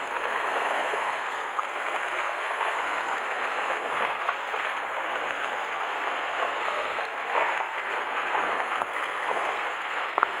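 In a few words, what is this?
sea waves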